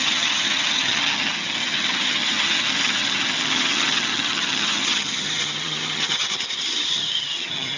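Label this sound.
tractor engine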